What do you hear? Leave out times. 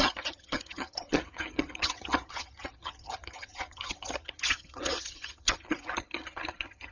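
Close-miked crunching and chewing of crispy fried chicken dipped in cheese sauce: dense crackles of the breaded crust breaking, with wet chewing between bites.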